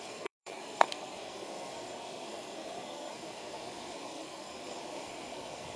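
Steady rush of whitewater rapids on a mountain river, broken by a brief dropout near the start and a single sharp click about a second in.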